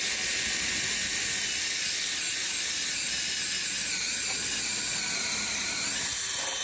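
Power drill turning a paddle bit through a pressure-treated wooden post, a steady high whine with cutting noise, as it bores a hole. It stops abruptly near the end.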